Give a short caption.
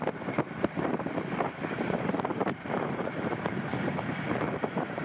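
Diesel engine of a semi-tractor running steadily at low speed as the truck and its box trailer back slowly around a curve.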